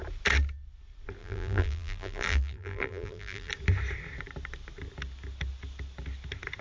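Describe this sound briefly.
Rustling, crackling and handling noise of a camera carried along a night-time forest path.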